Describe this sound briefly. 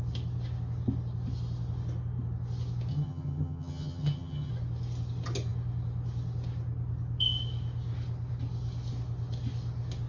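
Hands rubbing flour and vegetable shortening together into a crumbly dough in a plastic bowl.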